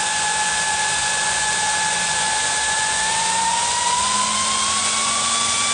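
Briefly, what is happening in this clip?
EBM Papst Diaforce 120 (8315100198) high-power 48 V fan being stepped up in speed by a PWM controller: a loud rush of air with a blade whine that rises in stages and holds steady between steps.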